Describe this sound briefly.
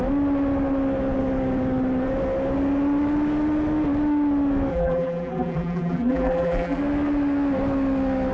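Honda CB650R's inline-four engine pulling hard, its pitch rising and falling as the throttle is worked through the bends.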